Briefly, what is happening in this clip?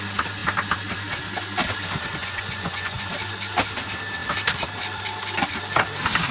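Knife cutting fruit and vegetables on a cutting board: faint, irregular taps and clicks, over a low steady hum.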